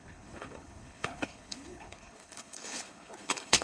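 A series of sharp, short knocks, the loudest near the end, with a brief rushing noise just before them.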